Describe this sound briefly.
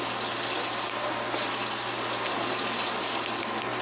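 Kitchen tap running a steady stream into the sink, with an African grey parrot bathing in the water.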